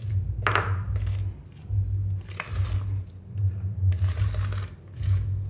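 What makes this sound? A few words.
bowl and spatula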